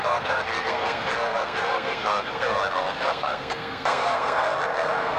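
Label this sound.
jet engine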